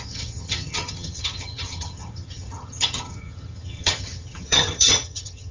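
Light metal clicks and ticks as the bottom caliper bolt on a 2015–2019 Subaru Outback front brake is turned out with a ratcheting wrench, then a few louder metallic clinks about four to five seconds in.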